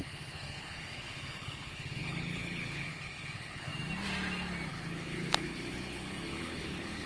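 Esky Hunter RC helicopter in flight, its faint motor whine and rotor buzz swelling a little about two and four seconds in. A single sharp click about five seconds in.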